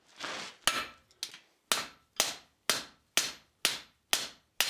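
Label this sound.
hammer on anvil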